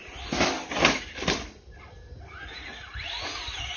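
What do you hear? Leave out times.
Traxxas Slash RC truck's motor whining.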